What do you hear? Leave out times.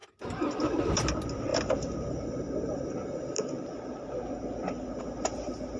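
Toyota Wigo's small petrol engine being started: a few clicks and rattles of the key in the ignition.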